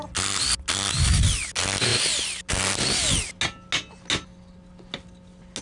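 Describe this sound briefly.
Metal parts of a Dana 60 front hub being worked by hand.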